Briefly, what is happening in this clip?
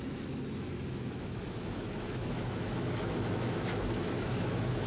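Tractor and trailed Pöttinger Mex VI forage harvester running under load, picking up and chopping grass for silage.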